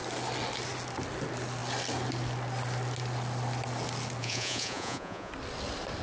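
Rustling and scraping handling noise in three short bursts, with a few sharp clicks between them and a low steady hum that stops about a second and a half before the end.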